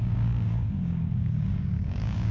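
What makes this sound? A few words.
motorcycle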